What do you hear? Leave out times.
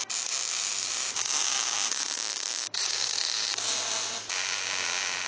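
Metalworking shop sounds in quick succession.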